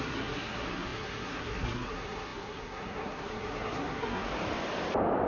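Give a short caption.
Wind buffeting the microphone over the wash of surf on a sandy beach.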